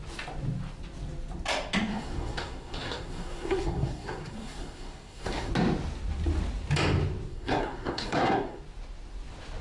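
Several sharp knocks and clatters, the loudest in the second half: a broom and a bucket being carried and knocked about as a door is passed through.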